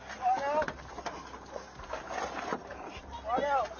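Men's raised voices calling out short shouts, one burst about half a second in and another near the end, over a steady low hum and a few faint knocks.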